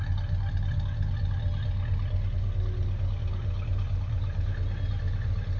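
1979 GMC Caballero's 350 V8 idling steadily at about 800 rpm through its custom-fabricated dual exhaust: a deep, even note that is not real loud.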